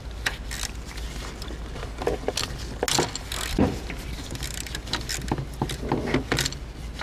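Scattered small metal clicks and clinks of a hand tool working on the high-pressure fuel pump's Torx mounting studs. Two sharper knocks come about three and three and a half seconds in.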